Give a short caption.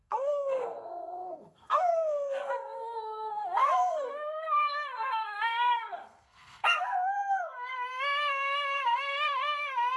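A dog howling in long calls of wavering pitch, mixed with barks.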